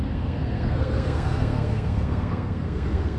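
Steady low rumble of a vehicle's engine and road noise while it is driving.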